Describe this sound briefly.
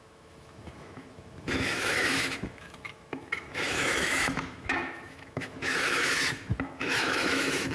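A freshly sharpened, burnished steel cabinet scraper is drawn across the edge of a hardwood board in about five short scraping strokes with brief pauses between them. Its hooked edge is cutting shavings, the sign that it is sharp.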